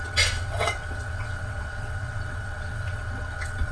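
Metal fork clicking against a dinner plate twice, then once more lightly near the end, all faint over a steady low hum.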